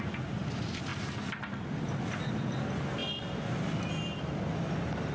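Street traffic: a vehicle engine running steadily close by, with short high horn toots about halfway through and again a second later. There are a few sharp knocks about half a second in.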